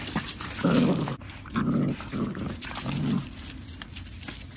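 Miniature dachshund making four short, low vocal sounds in quick succession, stopping a little past halfway.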